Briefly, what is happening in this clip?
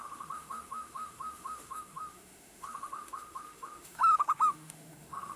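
Zebra dove (perkutut) cooing.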